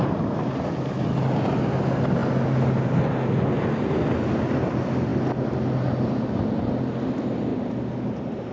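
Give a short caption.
Outboard-powered center-console boats running at speed, one after another: a steady low engine drone under the rush of spray and wind on the microphone.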